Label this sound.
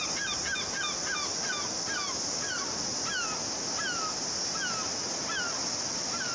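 bird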